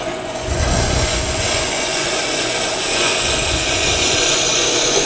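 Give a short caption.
A wood lathe runs with a steady hum while a bowl gouge cuts a spinning wooden blank, turning it down to diameter.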